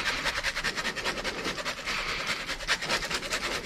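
Cheese being grated by hand: a quick, even run of rasping strokes across the grater.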